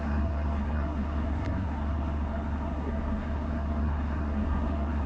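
Steady low electrical hum with background hiss, holding a few constant tones, and a faint click about one and a half seconds in.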